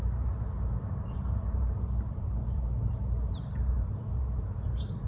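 Small songbird calling: thin, high notes that slide downward, one near the start and another about three and a half seconds in, with a short high note just after. A steady low rumble runs underneath.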